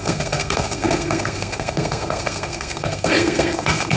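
Hands pressing and patting a piece of bread dough flat on a granite worktop: faint, irregular soft taps and clicks.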